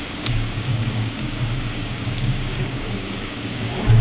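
Computer keyboard being typed on: faint, irregular key clicks in a quick run, over a low steady hum.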